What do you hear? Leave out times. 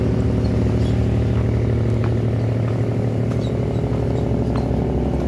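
A ship's engine running on passage, heard on deck as a steady low hum made of several held tones, with faint wash and wind noise over it.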